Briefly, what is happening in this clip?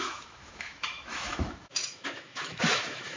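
Hands rubbing and patting over a wooden cabinet skin panel, pressing it down onto spray adhesive: irregular swishes and soft pats against the panel.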